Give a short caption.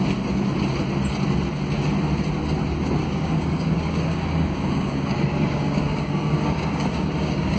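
Interior sound of a Mercedes-Benz O500 UA articulated bus under way: its OM457LA inline-six turbodiesel and ZF Ecomat automatic gearbox running, with road and cabin noise. The engine note is steady for the first two-thirds.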